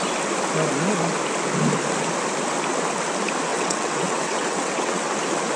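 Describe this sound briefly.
Mountain trout stream running over a rock ledge: a steady rush of flowing water.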